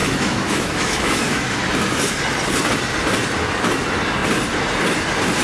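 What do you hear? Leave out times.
Container wagons of a long intermodal freight train rolling past close by: a loud, steady rolling noise with rapid clicking of the wheels over the track.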